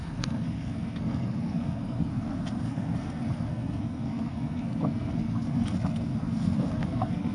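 Car cabin noise while driving slowly: a steady low rumble of engine and tyres, with a few faint ticks.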